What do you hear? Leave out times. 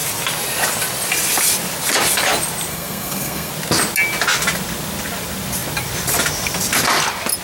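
Metal caulking gun laying window glazing compound along the glass: scattered clicks and clanks of the trigger and plunger rod.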